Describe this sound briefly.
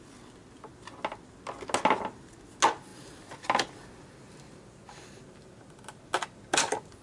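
Irregular sharp plastic clicks and knocks, about ten of them, from a Nissan D21 pickup's plastic radiator fan shroud being handled as the tabs of its removable bottom section are worked by hand.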